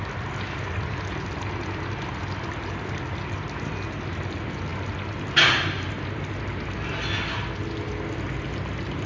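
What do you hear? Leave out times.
Pot of meat and tomato stew simmering, a steady bubbling hiss.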